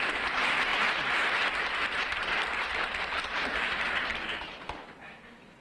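Theatre audience applauding, dying away about five seconds in.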